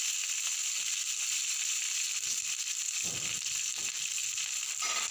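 Slit green chillies frying in hot oil in a pan, a steady high sizzle, with a couple of brief low thuds about three and five seconds in.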